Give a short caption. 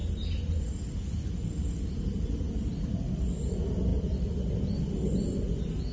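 Outdoor rural ambience: a steady low rumble, a continuous high insect drone, and a few faint bird chirps.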